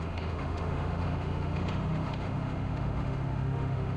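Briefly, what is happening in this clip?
Side-by-side off-road vehicle's engine running as it drives along a bumpy dirt trail, its pitch rising and falling with the throttle, over a steady clatter of knocks and rattles from the rough track.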